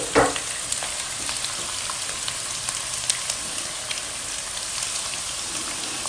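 Crushed tempe frying in hot oil in a pan: a steady sizzling hiss with scattered small crackles as it browns, and a brief spatula sound against the pan about half a second in.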